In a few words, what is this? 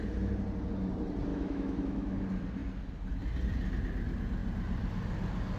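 car engine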